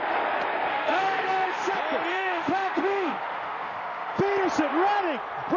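A stadium crowd's steady roar under a television play-by-play commentator's raised, excited voice as a pass is intercepted and returned.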